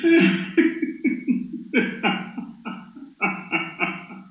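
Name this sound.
laughter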